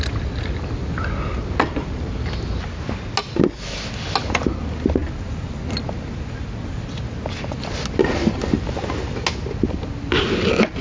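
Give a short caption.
Sharp clicks and knocks of a knife being handled on a wooden table.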